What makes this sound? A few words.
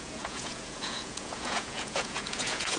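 footsteps in snow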